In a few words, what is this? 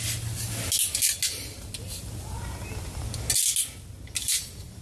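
crimping tool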